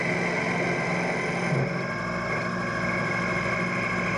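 Small benchtop lathe running with a steady motor whine while the cutter takes a light pass to turn down a cue-shaft tenon for a ferrule; the higher hiss of the cut drops away about two seconds in.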